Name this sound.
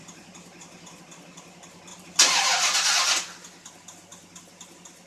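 truck engine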